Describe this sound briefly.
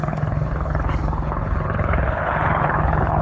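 AH-64D Apache attack helicopter flying past at a distance.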